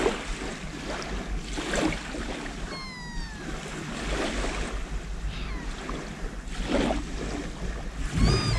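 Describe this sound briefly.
Small waves on a calm sea lapping and washing onto the beach in a series of soft swells, over a low rumble of wind on the microphone.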